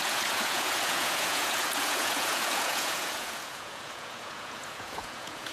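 Shallow creek rushing over rocks: a steady hiss of running water that falls to a softer, more distant rush about three and a half seconds in.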